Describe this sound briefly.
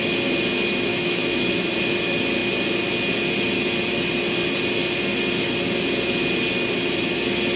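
Steady machine drone with a held hum and a higher whine, unchanging throughout, like a motor running continuously.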